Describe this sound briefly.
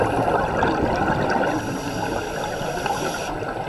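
Underwater scuba breathing through a regulator.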